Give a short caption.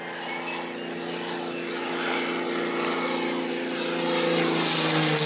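Propeller-driven giant-scale radio-controlled warbird model making two passes overhead.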